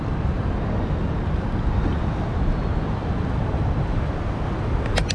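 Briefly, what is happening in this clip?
Steady city traffic and wind rumble heard while riding a bicycle.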